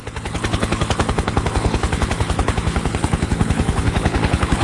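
Helicopter rotor beating in a rapid, steady chop over a low engine hum, fading in at the start.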